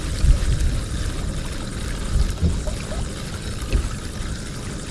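Small waves lapping against a stony shore, a steady watery hiss with a few soft low thumps.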